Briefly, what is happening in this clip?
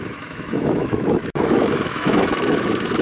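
Single-cylinder diesel engines of Kubota RT140 walk-behind power tillers running under load, with a steady pulsing beat, as the tillers struggle to pull a loaded trailer through mud.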